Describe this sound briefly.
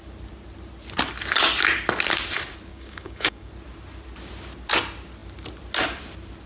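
A large mass of mixed slime being squeezed, folded and pressed by hand, giving irregular sharp pops and crackles in clusters with short quiet gaps between them.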